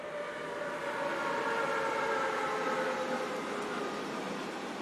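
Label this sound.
train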